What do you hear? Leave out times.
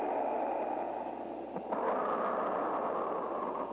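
CB radio receiver audio: a steady hum and hiss fades in.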